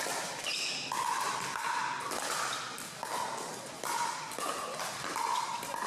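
Pickleball paddles striking a hard plastic ball in a quick volley exchange: a string of sharp pops, about one every half second to second.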